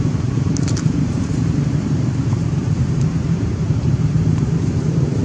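Steady low rumble of distant motor traffic, with a couple of faint high ticks about a second in.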